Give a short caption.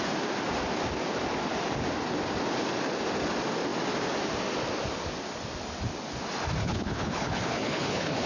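Ocean surf breaking steadily along a beach, swelling and easing as the waves come in, with wind buffeting the microphone in gusts.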